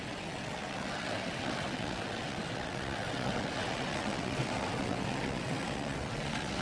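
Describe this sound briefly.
Mediterranean surf washing over and breaking against a flat rocky shore ledge.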